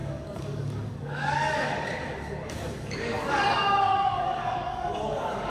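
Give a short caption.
Badminton rally.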